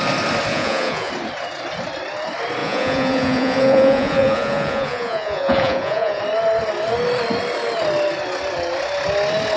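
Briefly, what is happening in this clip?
JCB 3DX backhoe loader's diesel engine running and revving up and down as the machine drives into the gravel pile and works its front loader bucket.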